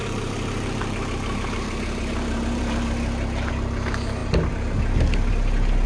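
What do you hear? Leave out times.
VW Transporter T4 2.4 D five-cylinder diesel engine idling steadily.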